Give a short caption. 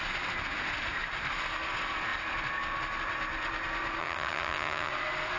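Super Late Model race car's V8 engine running at racing speed, heard on board. Its pitch rises and falls as the car works the straights and turns.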